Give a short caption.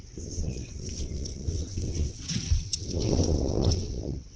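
Wind buffeting the microphone in gusts.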